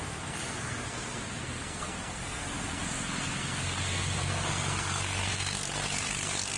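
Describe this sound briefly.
A motor vehicle engine running with traffic noise.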